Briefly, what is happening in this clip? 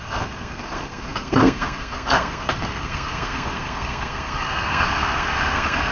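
Dump truck passing slowly on a rough, muddy stone road.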